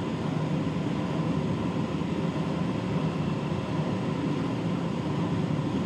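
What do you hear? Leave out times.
Steady, even background hiss with a faint hum under it, unchanging throughout.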